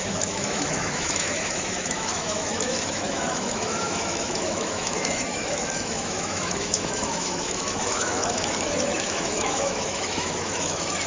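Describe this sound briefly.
Steady rain falling.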